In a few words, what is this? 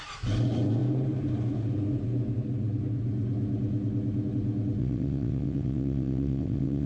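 car engine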